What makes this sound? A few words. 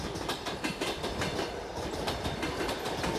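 passenger train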